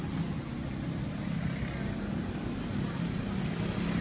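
Steady low rumble of city street traffic, with no clear events standing out.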